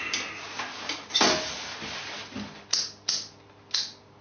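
Handling rustle, then three sharp plastic switch clicks about a second apart, as the step-down transformer is switched on and the multimeter is set up.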